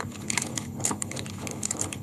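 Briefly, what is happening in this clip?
A spatula scraping and pressing over butter-greased baking paper lining a cake tin, making irregular crinkling and scraping ticks of the paper over a steady low hum.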